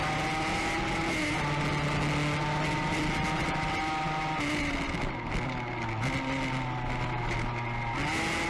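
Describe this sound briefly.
Classic Yamaha racing motorcycle engine heard from on board, revving hard through the gears: the pitch climbs, drops at each gear change, and climbs again.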